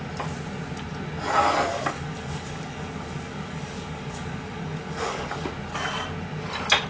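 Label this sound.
faucet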